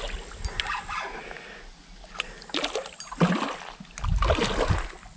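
A small hooked carp thrashing in the shallows at the bank, splashing the water in several irregular bursts.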